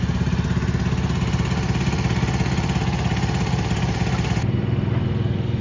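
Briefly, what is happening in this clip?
Honda Super Cub's air-cooled single-cylinder four-stroke engine running through a Moriwaki Megaphone racing exhaust, with a steady, bassy exhaust note.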